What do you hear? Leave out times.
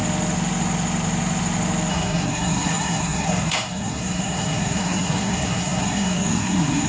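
Mini excavator engine running steadily, with a higher hum that comes and goes and a few sharp knocks now and then.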